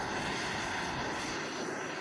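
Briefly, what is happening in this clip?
Small kerosene-fuelled turbine engine of a radio-controlled model jet running just after start-up.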